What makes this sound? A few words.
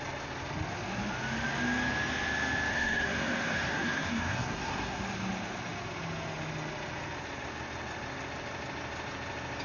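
dump truck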